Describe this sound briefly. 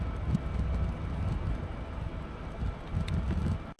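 Rumbling wind and road noise from riding an e-bike at speed.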